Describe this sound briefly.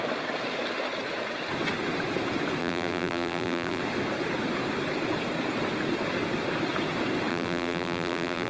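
Small upland burn running over rocks and stepping stones: a steady rush and trickle of water.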